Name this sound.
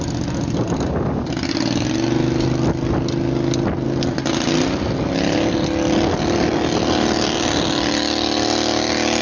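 tractor engine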